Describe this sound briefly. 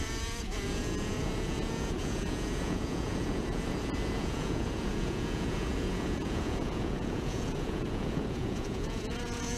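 Vortex 125cc two-stroke shifter kart engine heard onboard at racing speed, its note rising and falling as it revs through the gears.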